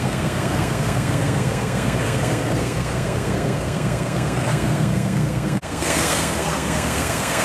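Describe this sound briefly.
Fishing boats' diesel engines running with a steady low hum under the rush of waves and wind noise.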